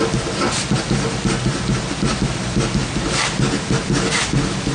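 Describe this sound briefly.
Pen writing on a sheet of paper on a desk: quiet scratching and tapping strokes as words are written.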